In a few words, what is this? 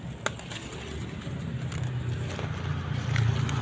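motor vehicle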